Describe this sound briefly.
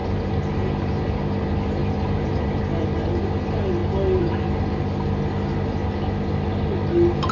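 Aquarium filtration running: a steady trickle of moving water over a low mechanical hum, with a few sharp clicks or knocks.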